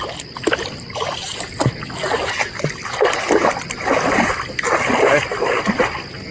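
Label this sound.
water splashing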